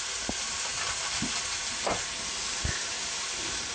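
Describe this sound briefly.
Chicken pieces frying in a pan, a steady sizzle, with a few light knocks.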